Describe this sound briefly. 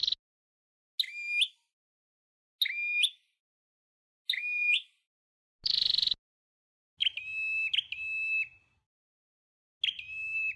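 Ashy tailorbird (Orthotomus ruficeps) calling.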